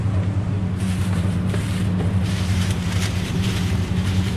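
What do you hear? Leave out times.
Metal ladle scraping and clattering against a steel wok as striped clams are stir-fried, in two long spells with a short pause between, over a steady low hum from the wok stove.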